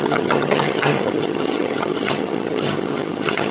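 A few light, irregular clicks and scrapes of an Allen key turning a small screw into the 3D printer's LCD screen mount.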